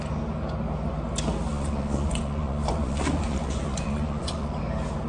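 Chewing on a lemon pepper chicken wing: scattered small crunches and mouth clicks over a steady low hum.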